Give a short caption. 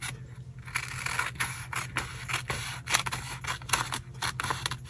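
Scissors cutting along the edge of a paper envelope.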